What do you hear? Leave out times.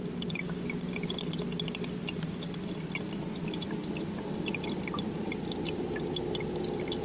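Sound inside a running aquarium, heard through the water: a steady low hum with many faint, scattered ticks and crackles.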